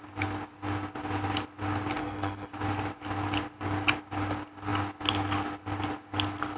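Chewing of raw leaves and rice, an even rhythm of about two chews a second with faint crisp crunches.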